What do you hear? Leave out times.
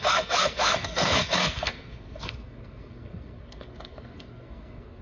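Cordless drill/driver running in short runs to drive the screws that hold the recoil starter housing on a Stihl FS 240 trimmer.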